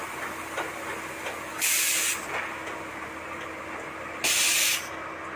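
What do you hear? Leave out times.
Concrete batching plant's aggregate belt conveyor running with a steady mechanical drone and hum.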